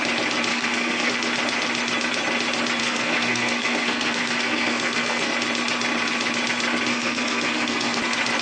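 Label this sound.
metal lathe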